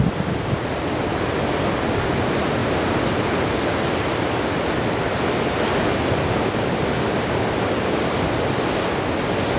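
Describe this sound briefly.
Ocean surf breaking and washing onto the shore in a steady, continuous rush.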